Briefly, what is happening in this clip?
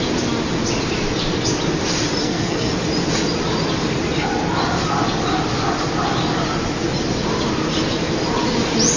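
A honey bee swarm cluster buzzing: a dense, steady hum of many bees. Over it runs a constant high-pitched insect whine, with a few short chirps.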